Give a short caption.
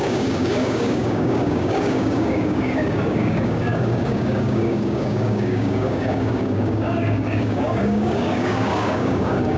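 IMCA Modified dirt-track race cars' V8 engines running around the oval in a continuous, steady low drone.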